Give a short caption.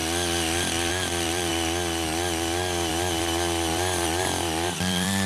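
Small gasoline engine of a CHING YEE CY80 walk-behind mini cultivator running under load as its rotary tines till soil and weeds.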